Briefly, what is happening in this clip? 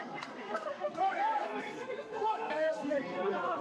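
Many men's voices talking and shouting over one another, loud and unintelligible crowd chatter.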